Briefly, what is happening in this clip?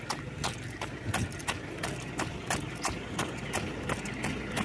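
Running footsteps on asphalt.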